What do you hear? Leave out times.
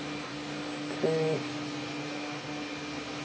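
Steady electrical mains hum from the workbench equipment.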